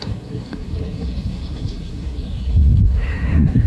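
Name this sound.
birds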